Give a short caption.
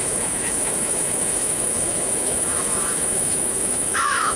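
Bush ambience of insects.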